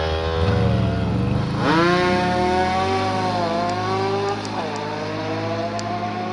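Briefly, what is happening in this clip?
Aprilia RS125 two-stroke motorcycle and Can-Am Outlander 800 ATV launching at full throttle.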